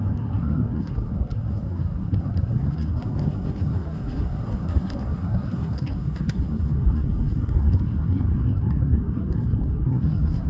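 Wind buffeting the microphone: a heavy, gusting low rumble.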